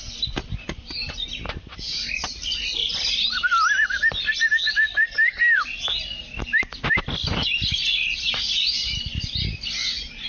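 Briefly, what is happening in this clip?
Many small birds chirping and twittering continuously.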